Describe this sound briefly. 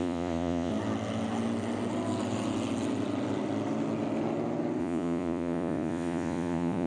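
Several FJ1600 single-seater race cars, with Subaru 1.6-litre flat-four engines, accelerating past on the circuit, their engine notes overlapping and climbing again and again as they pull through the gears.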